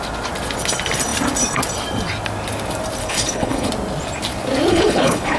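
A dog whining softly in short wavering whimpers, a little louder about four and a half seconds in, with faint scattered clicks.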